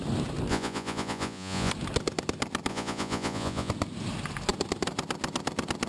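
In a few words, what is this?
machine gun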